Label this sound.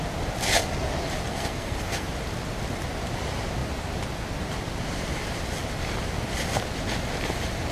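wind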